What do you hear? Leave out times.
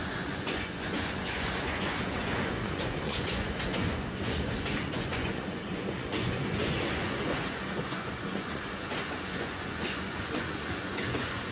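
A passenger train coach running along the track, heard from inside the carriage: a steady rumble of the wheels on the rails, with many short clicks and knocks from the running gear.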